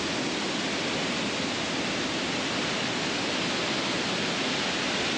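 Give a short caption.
Waterfalls cascading over rock ledges into a narrow gorge: a steady, loud rush of falling water.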